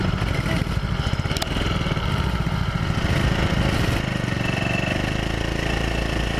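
Go-kart engines running, a steady, fast-pulsing engine rumble, with a single sharp click about a second in.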